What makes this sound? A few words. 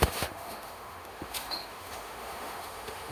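knock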